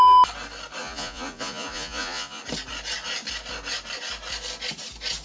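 A loud, steady test-tone beep, the kind that goes with TV colour bars, for about half a second at the start. It then gives way to a rhythmic, scratchy rubbing rasp.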